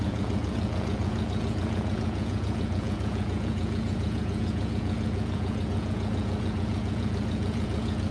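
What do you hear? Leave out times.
Spartan Executive's Pratt & Whitney R-985 Wasp Junior nine-cylinder radial engine idling steadily with an even, rapid pulsing beat.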